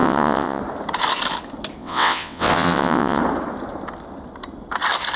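Ithaca Model 37 pump-action shotgun being slam-fired, the trigger held down so that each shell fires as the slide closes. There are two blasts about three seconds apart, each ringing out for about a second, with the clacking of the slide being racked between them.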